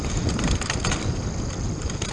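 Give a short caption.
Wind buffeting the action camera's microphone as a mountain bike descends a dirt trail at speed, with tyres on loose dirt and the bike rattling and clicking over bumps.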